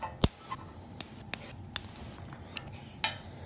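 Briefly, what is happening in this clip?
Nail clippers clipping fingernails.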